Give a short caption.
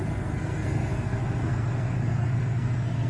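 Caltrain diesel-electric locomotive idling with a steady low hum.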